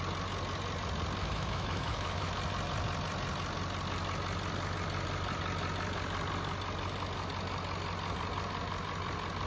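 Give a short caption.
Navistar International T444E 7.3-litre V8 turbo diesel idling steadily.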